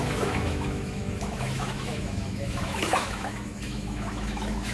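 Floodwater sloshing and splashing as someone wades through a flooded room, over a low steady hum.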